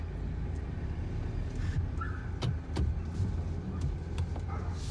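Low, steady rumble of a car heard from inside its cabin as it moves slowly through a parking lot. A few sharp clicks come about two and a half and three seconds in.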